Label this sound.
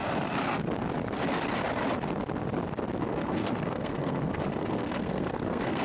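passenger train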